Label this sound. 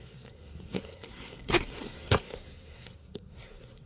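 clicks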